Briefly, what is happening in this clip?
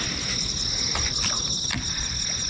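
Crickets trilling steadily in a high pitch through the night air.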